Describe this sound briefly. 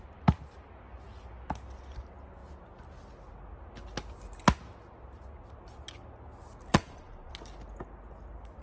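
Axe striking and splitting firewood.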